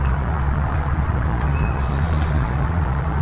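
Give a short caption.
Outdoor background.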